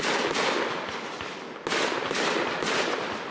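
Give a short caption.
Aerial firework shells bursting one after another in a professional display, each sudden bang trailing off slowly.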